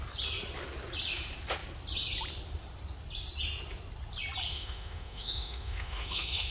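Steady high-pitched drone of summer insects, with shorter chirps repeating about once a second. A single faint click comes about one and a half seconds in.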